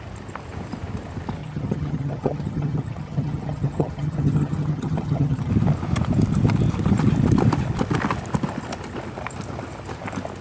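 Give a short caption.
Hoofbeats of a ridden buckskin gelding clip-clopping on a gravel and dirt road.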